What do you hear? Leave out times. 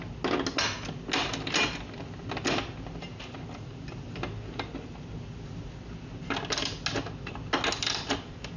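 Hand ratchet wrench clicking in short runs.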